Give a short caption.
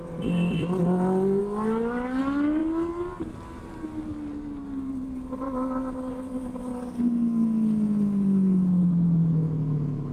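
Benelli 600i inline-four motorcycle engine with a loud exhaust, heard from the rider's seat while riding. The note climbs on the throttle and falls away as it is rolled off, several times over, with a steady low drone in between.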